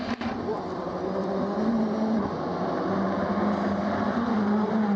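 Škoda Fabia R5 rally car's four-cylinder turbo engine running hard at high revs as the car approaches, the pitch holding fairly steady. The pitch dips briefly about two and a half seconds in and drops away near the end.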